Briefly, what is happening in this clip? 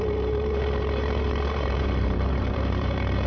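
JCB 8080 ZTS midi excavator's diesel engine running steadily as it works, heard from inside the cab.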